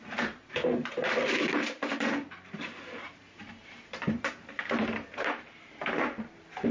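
Series of knocks and clatters from handling: a power plug pushed into a power strip and cables moved, then the soundbar lifted and set down on a tabletop.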